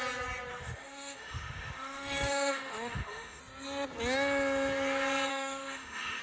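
Snowmobile engines revving hard in deep powder. The pitch climbs sharply about four seconds in and holds high, then rises again near the end.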